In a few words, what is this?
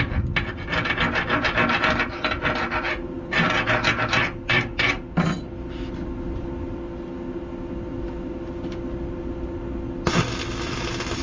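weld cleaning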